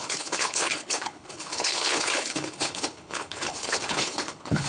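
Foil wrapper of a Contenders basketball trading-card pack crinkling as it is pulled from the box and handled, a dense irregular crackle, with a dull thump near the end.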